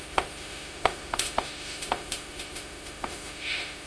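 Stylus tapping and scratching on a touchscreen while handwriting numbers: a string of irregular clicks, about two a second, with a short scratch near the end.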